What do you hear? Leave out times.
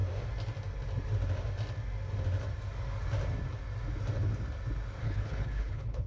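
Handheld electric mixer running steadily while beating a liquid in a plastic jug, with a strong low motor hum and a rattling texture.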